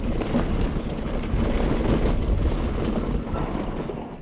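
Mountain bike running fast down a dirt trail: tyres rolling over dirt and dry leaves while the bike rattles over bumps. Loudest about two seconds in, then easing off.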